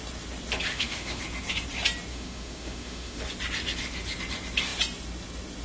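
A large kitchen knife sawing through a raw hake fillet and scraping on the cutting board in a few short strokes, about a second apart. Behind it runs the faint steady sizzle of onions frying in olive oil.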